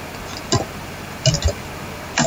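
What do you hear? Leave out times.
A few scattered clicks.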